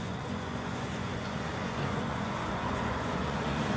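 Steady low hum under an even rushing noise, growing slightly louder.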